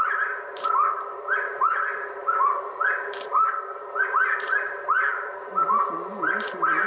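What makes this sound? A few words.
bird call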